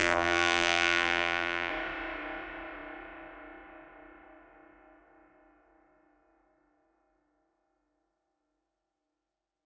Sound effects > Other
Neural Omelette
Generic brain frying wave. Made with FL Studio.